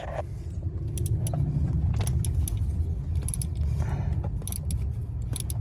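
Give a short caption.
Ratchet wrench on a long extension clicking in short strokes as a bolt is worked, with sharp metallic clicks coming a few at a time. A steady low hum runs underneath.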